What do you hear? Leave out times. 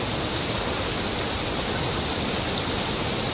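Running water in several cut-together takes.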